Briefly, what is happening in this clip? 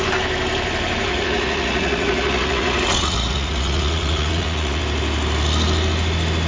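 1963 John Deere 4010 tractor's six-cylinder engine running steadily at idle.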